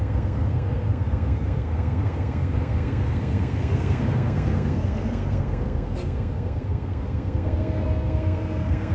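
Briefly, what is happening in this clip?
Freight train of oil tank wagons rolling by at a distance: a steady low rumble that swells briefly a few times.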